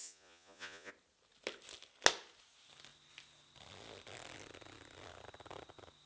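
Motocross boot buckles clicking shut: a few sharp clicks, the loudest about two seconds in. Then a jacket zipper is pulled up with a rasping run of fine ticks lasting a couple of seconds.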